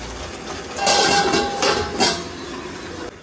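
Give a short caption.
A ukulele tune dies away.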